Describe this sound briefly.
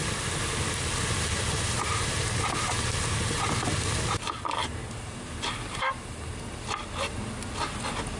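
Large kitchen knife chopping tomatoes on a wooden cutting board.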